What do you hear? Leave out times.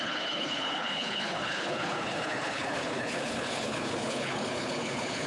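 Airbus A319's twin CFM56 turbofans at takeoff thrust.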